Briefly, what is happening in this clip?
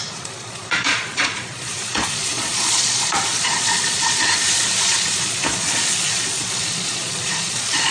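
A steel spoon stirring and scraping ground spices into onion-ginger-garlic masala in a hot kadhai, clinking against the pan several times.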